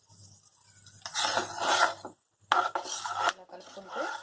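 A slotted spatula stirring and scraping in a nonstick pan as a cornflour-and-water slurry is mixed into sautéed capsicum, in two bouts of scraping each about a second long.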